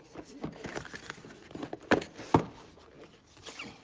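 Cardboard product boxes being handled on a tabletop: a run of light taps and scrapes, with two sharper knocks about two seconds in, half a second apart.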